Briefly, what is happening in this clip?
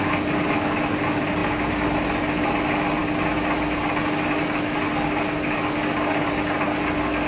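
Aquarium pump running: a steady hum with one constant tone, over a bubbling, running-water noise.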